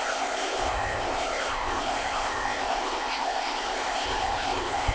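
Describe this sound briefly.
Chainsaw motor driving a homemade abrasive cleaning attachment, scouring rust off a steel wheelbarrow. Its pitch wavers as the head is pressed against the metal.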